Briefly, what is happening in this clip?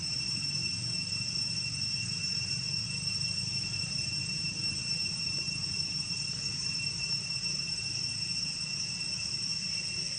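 Steady, high-pitched drone of calling insects, two unchanging tones that hold without a break, over a constant low rumble.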